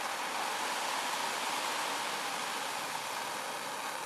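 Handheld gas torch running with a steady hiss of flame, heating a ring terminal as solder is melted into it.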